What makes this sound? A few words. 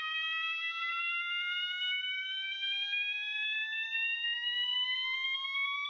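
fire alarm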